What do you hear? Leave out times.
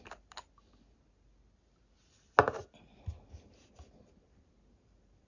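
Small clicks and taps from handling a glass nail polish bottle and its cap on a table.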